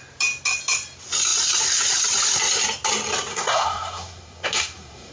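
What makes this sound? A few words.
sugar pouring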